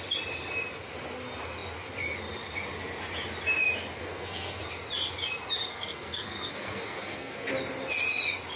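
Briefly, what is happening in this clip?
Loaded steel grain hopper wagons of a long freight train rolling slowly past at reduced speed, over a steady rumble. The wheels give short high-pitched squeals again and again, with scattered clanks and knocks.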